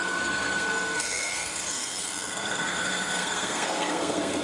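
Laguna 3000 series bandsaw running at speed with a steady whine while its blade cuts through a melamine-faced particleboard panel fed along the fence. The cutting hiss grows brighter about a second in as the blade works through the board.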